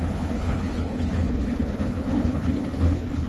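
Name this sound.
truck engine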